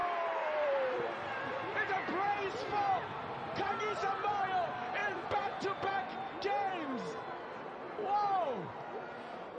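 Men shouting in excitement over a goal: one long, drawn-out shout falling in pitch at the start, then many short shouts and calls. Sharp claps or slaps sound among them, and there is no crowd noise.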